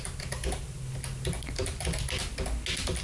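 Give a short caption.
Computer keyboard being typed on: irregular, quick keystroke clicks, over a faint low hum.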